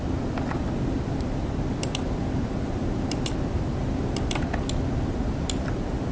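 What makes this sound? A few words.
computer mouse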